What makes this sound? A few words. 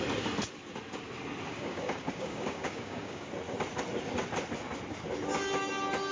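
train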